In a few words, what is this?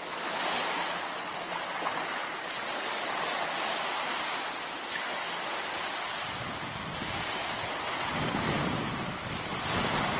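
waves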